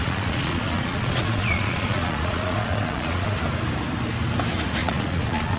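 Steady outdoor background noise, a hiss with a low rumble, with a few faint clicks and one short falling chirp about a second in.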